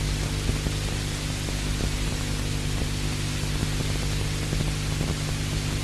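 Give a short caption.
Steady hiss with a low electrical hum and nothing else: noise of an old recording whose soundtrack is otherwise empty.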